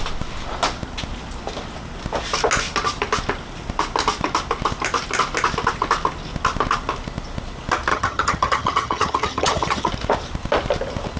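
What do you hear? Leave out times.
Cloth wiping and rubbing over the car body around the taillight opening, in long scrubbing stretches.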